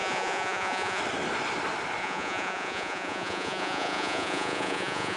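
Jet engines of a Batik Air airliner moving along the runway: a steady, rushing jet noise that slowly eases off.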